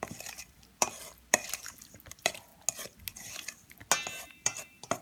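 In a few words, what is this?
food mixing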